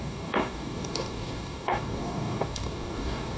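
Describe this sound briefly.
Light clicks and ticks of small metal switch parts being handled in the fingers during reassembly of the spring mechanism.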